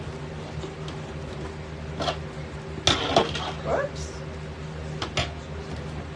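Plastic deco mesh rustling and crinkling as it is gathered and scrunched by hand, in a few short bursts, the biggest a little past the middle.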